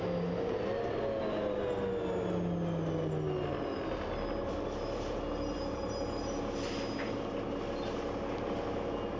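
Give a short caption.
New Flyer D40LF diesel city bus heard from inside the cabin. The engine and drivetrain whine falls as the bus slows, holds steady for a stretch.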